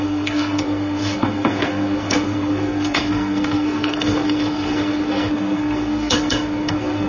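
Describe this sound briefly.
Steel ladle stirring sambar in a metal pressure cooker, clinking against the pot's rim and sides a handful of times, over a steady low hum.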